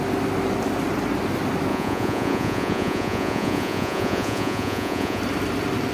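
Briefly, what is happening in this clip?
Steady drone and airflow rush of a tunnel ventilation fan blowing air through a flexible duct, with a constant hum.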